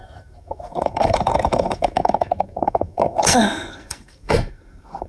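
Close handling noise from adjusting the phone in its ring-light phone mount: a quick run of plastic clicks and rattles, then a scrape and a single thump.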